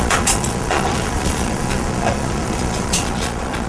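Metal water heater strapping being pulled around the tank: a few light, sharp ticks and clicks of the thin strap, four of them in the first second and two more spaced out later.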